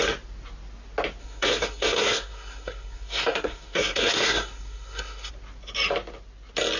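Stainless steel pet bowl scraping and clattering on a wooden floor as a cat paws and pushes it, in repeated bursts of about half a second, the loudest four roughly two seconds apart.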